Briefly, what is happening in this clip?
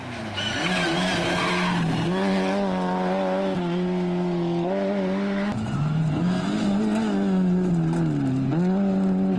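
Škoda Felicia rally car's four-cylinder engine at high revs, rising and dropping again and again through gear changes and lifts off the throttle as the car is driven hard.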